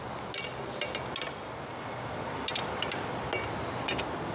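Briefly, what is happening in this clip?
Hand hammer striking a red-hot steel bar on the horn of an anvil, bending it.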